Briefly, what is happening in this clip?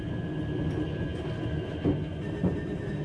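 Kadıköy–Moda nostalgic tram running, heard from inside the car: a steady low hum with a faint high wheel squeal, and a few sharp clacks scattered through.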